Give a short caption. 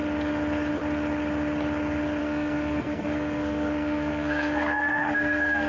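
Steady electrical hum on the recording.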